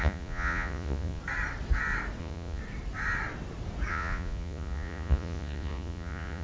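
A crow cawing, short calls mostly in pairs, repeated every second or two. A few sharp clicks come in between.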